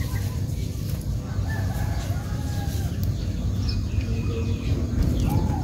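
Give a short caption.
Scattered faint, short animal calls, some rising and falling in pitch, over a steady low rumble.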